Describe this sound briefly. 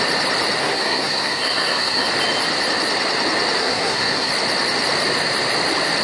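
Steady chorus of trilling insects, a shrill unbroken drone with a rapid fine pulse and no breaks.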